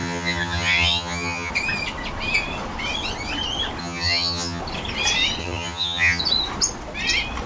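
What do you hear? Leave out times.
Caged birds chirping and twittering in a dense, continuous stream of short high notes.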